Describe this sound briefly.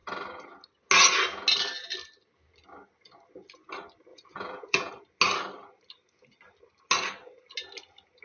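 A steel ladle knocking and scraping against a large steel cooking pot as a curry is stirred: a dozen or so scattered sharp clinks with quiet gaps between them.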